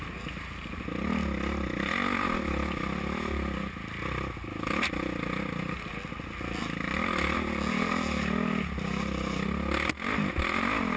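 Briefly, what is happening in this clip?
Off-road dirt bike engine revving up and falling off again and again as the rider works the throttle through the trail, with scraping and rattling from the bike over rough ground.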